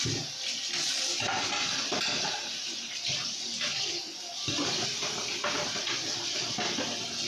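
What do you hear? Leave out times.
Kitchen tap running into a stainless steel sink during hand dishwashing.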